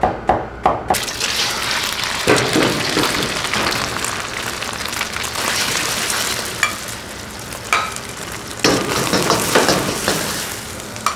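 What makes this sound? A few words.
stir-frying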